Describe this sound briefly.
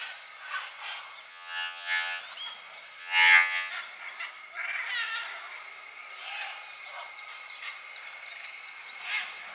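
Scarlet macaws squawking.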